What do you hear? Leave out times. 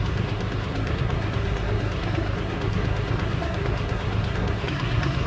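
An engine idling steadily with a fast, even knock.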